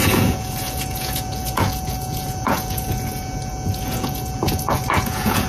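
Wooden spoon spreading and pressing a shredded codfish mixture level in a glass baking dish: soft squishing broken by a few sharp taps of the spoon against the glass. A faint steady hum runs underneath.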